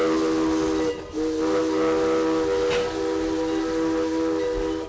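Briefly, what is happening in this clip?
A steam locomotive's chime whistle sounds long, loud blasts.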